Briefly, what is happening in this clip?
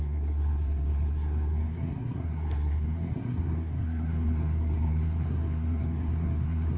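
Engine of an International log truck running steadily while its knuckle-boom log loader works.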